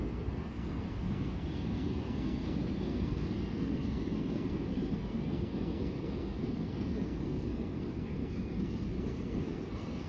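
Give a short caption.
Mixed freight train's cars (boxcars, covered hoppers, a tank car) rolling past close by: a steady low rumble of steel wheels on rail.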